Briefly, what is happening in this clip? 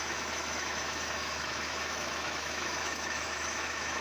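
Truck-mounted borewell drilling rig running steadily while drilling: a constant low engine drone under a dense, even mechanical noise.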